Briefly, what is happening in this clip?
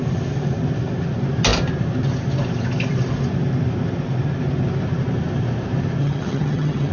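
Steady low hum with a few sharp clinks and knocks of pans and utensils.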